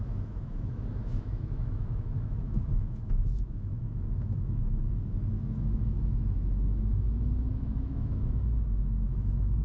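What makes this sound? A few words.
car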